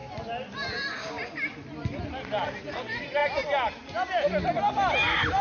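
Several voices shouting and calling across the pitch, overlapping and too distant to make out, growing busier in the second half.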